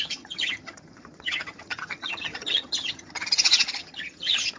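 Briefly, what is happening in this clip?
A flock of budgerigars chattering: a busy, continuous mix of short chirps, warbles and squawks from many birds at once.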